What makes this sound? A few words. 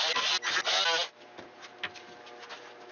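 power tool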